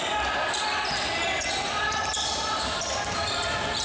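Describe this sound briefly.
A basketball bouncing on a hardwood court during play, mixed with players' shouts and chatter, in a large sports hall.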